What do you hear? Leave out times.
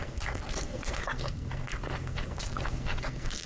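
A person biting into and chewing crunchy Cheetos-coated rice paper rolls: a steady run of crisp, irregular crunches mixed with chewing.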